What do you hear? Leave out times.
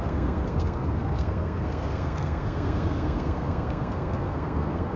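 Steady low rumble of a Boeing 787-9's jet engines on final approach, heard from a distance and mixed with wind noise on the microphone.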